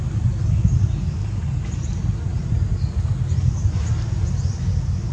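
Outdoor ambience: a steady low rumble with short, high-pitched bird chirps scattered throughout.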